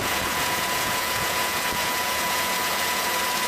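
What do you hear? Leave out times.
Steady drone of an aircraft engine with a constant high whine.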